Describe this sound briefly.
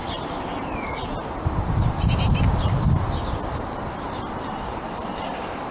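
Great tit nestlings chirping in their tree-hole nest: a few short, thin, high calls, some gliding in pitch.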